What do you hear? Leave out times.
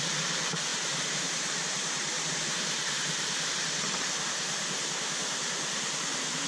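Steady rush of water from a waterfall cascade falling onto rocks and into a pool.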